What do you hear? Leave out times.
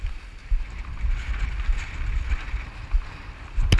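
Wind buffeting the microphone in gusts, with whitewater rushing and splashing around a windsurf board under sail.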